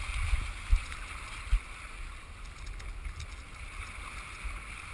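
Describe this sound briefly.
Water hissing and rushing past an iSonic windsurf board under sail.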